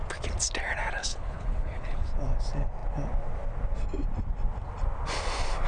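A man talking, his voice partly masked by wind buffeting the microphone, which makes a constant low rumble.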